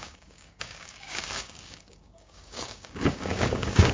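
Plastic grocery bags and packaging crinkling in bursts as produce is handled, with a sharp thump about four seconds in, the loudest sound, as something is set down.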